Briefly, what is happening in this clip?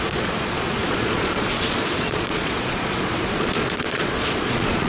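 Butter cream being piped from a piping bag with a metal tip onto soft bread rolls: scattered small clicks and ticks over a steady faint hiss.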